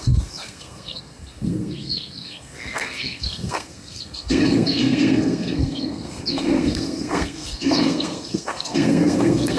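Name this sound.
sheep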